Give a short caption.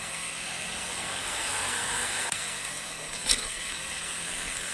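Motorcycle riding over a rutted dirt track.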